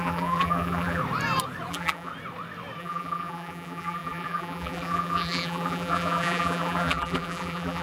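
A siren wailing, its pitch sliding down and back up, mixed with shouts and cheers from spectators. A low hum drops away about one and a half seconds in.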